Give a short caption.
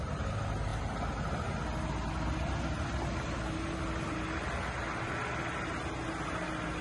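4×4 jeep engine running as the jeep drives up a rough gravel mountain track, heard from inside the cab, with a steady low rumble and road noise from the stony surface.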